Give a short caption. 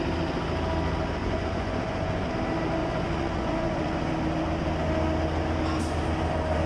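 Heavy truck's diesel engine running steadily as it hauls a precast concrete girder on a multi-axle trailer, a continuous low drone with steady engine tones. A couple of brief sharp clicks come late on.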